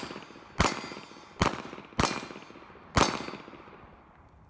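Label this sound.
handgun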